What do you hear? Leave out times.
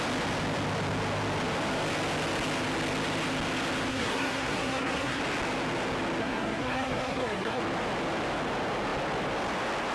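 Loud, steady rushing noise of a river in flood.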